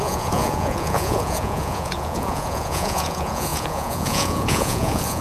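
Indistinct chatter of a group of people a little way off, with footsteps in dry grass and a steady low rumble of wind or handling on the microphone.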